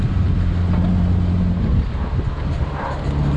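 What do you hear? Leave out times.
Off-road 4x4's engine running as it climbs a rocky dirt track, over a rumble of tyres on gravel.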